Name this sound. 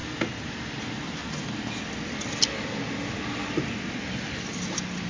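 motor hum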